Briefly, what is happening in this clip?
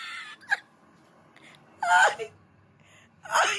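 A person laughing hard in about five breathless, high-pitched bursts, squealing and wheezing, with short gasping pauses between them.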